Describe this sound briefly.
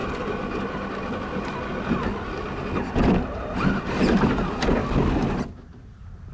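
Element Enduro Trail Runner scale RC crawler driving, heard from a camera mounted on the truck: a steady whine from its electric motor and gearbox, broken by sharp knocks as it climbs over the trail.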